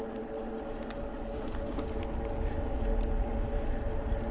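Electric bike's hub motor whining steadily with several even tones while cruising at about 12 mph, with wind rumbling on the microphone and a few light clicks.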